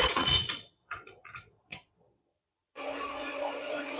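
A loud clatter with a metallic ring, then a few small clicks, then an electric countertop blender switches on about three seconds in and runs steadily, puréeing garlic and spices into a paste.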